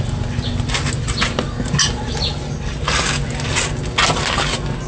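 Firewood burning in an open wood-fired stove, crackling with scattered sharp pops; the loudest pop comes about two seconds in.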